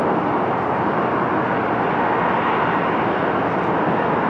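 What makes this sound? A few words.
jet engine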